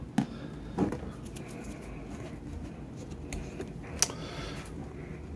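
Hard-shell bass guitar case being unlatched and opened: a few faint clicks from its metal latches, the sharpest about four seconds in, over quiet handling noise of the case and lid.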